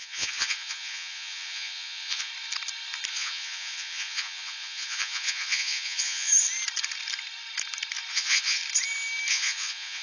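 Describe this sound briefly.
Sliced onions frying in a pan, stirred and scraped with a wooden spatula.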